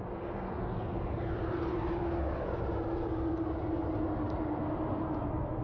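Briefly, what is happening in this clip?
An airplane passing overhead: a steady drone with a rushing sound that slowly sweeps in pitch as it goes over.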